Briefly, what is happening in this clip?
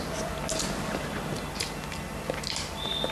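A person chewing rice with open-mouthed wet smacks and clicks, with fingers scraping food off a stainless steel plate.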